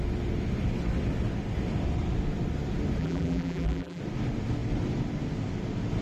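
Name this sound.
metro train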